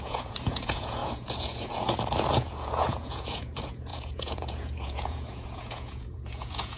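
A metal fork crushing and stirring crumbly chunks of pressed cornstarch in a plastic tub: a dense run of crunching and scraping, loudest in the first half and thinning out toward the end.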